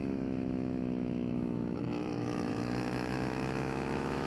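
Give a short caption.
Big-bore Yamaha Mio 4V 230 cc scooter engine running hard at track speed, heard from on board. Its pitch holds fairly steady.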